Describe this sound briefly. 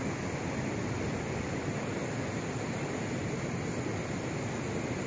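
Steady rushing hiss, even and unbroken, with no distinct events.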